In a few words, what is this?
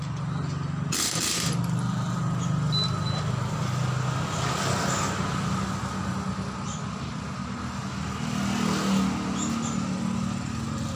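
air chuck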